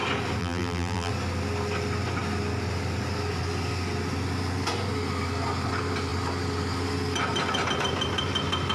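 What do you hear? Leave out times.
Hitachi hydraulic excavator's diesel engine running steadily, with several short bursts of rapid hammering from its hydraulic breaker.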